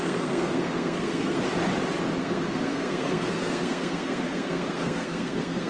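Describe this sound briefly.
Kawasaki-built R211A subway train pulling out of an underground station, its wheels running steadily on the rails with a clickety-clack from the track.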